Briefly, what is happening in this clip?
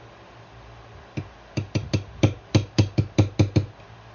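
Light hammer taps driving a new water pump shaft seal into a Husaberg FE570 engine's case cover.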